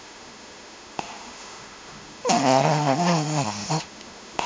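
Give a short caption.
A sleeping King Charles spaniel snoring loudly.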